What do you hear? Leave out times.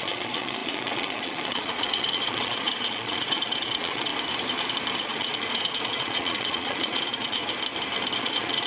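Logan metal lathe running as a mill.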